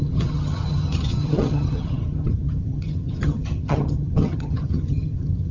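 Steady low background rumble with a few light clicks and rustles of plastic-wrapped party-supply packages being handled on store display pegs.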